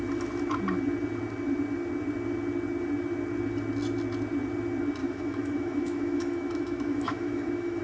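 Steady low electrical hum with a faint high whine from bench equipment, and a few faint light clicks of a soldering iron and tools against a circuit board.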